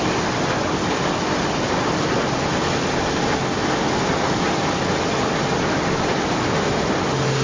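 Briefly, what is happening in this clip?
Combine harvester running steadily while harvesting soybeans.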